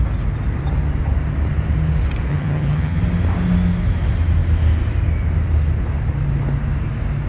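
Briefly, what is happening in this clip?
Outdoor town ambience: a steady low rumble of distant traffic, with a few faint bird chirps.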